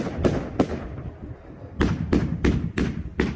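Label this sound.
fireworks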